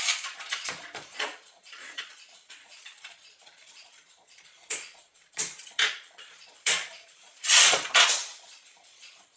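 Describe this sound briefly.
Brass parts of a Gustav Becker clock movement clinking and clattering as the movement is taken apart by hand, with levers and steel arbors lifted off and set down on the bench. The clinks come singly and irregularly.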